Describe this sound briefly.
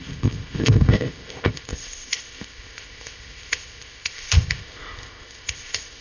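A thin adhesive-backed heating-element strip being peeled off a handlebar by hand.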